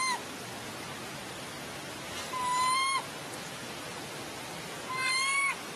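Young long-tailed macaque giving three drawn-out coo calls, each under a second, with the pitch rising slightly and dropping at the end.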